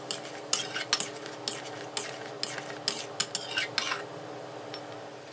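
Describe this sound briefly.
Metal spatula stirring and scraping a thickening palm sugar, fish sauce and tamarind sauce as it simmers in an aluminium wok, with many irregular clicks and taps of the spatula against the wok.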